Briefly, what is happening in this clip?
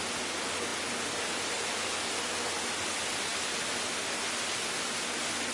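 Hurricane wind and driving rain: a loud, steady rushing noise with no let-up.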